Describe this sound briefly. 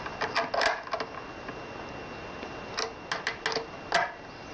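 Irregular metal clicks, taps and rattles as the bushing nuts of new Fender tuners are tightened down on a guitar headstock with a nut driver.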